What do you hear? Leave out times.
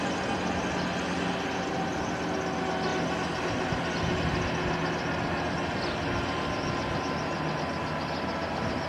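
Airbus AS365 N3 Dauphin helicopter's twin turbine engines and rotor winding down on the ground: a steady turbine whine and rotor hum whose tones slowly fall in pitch as the level gradually drops.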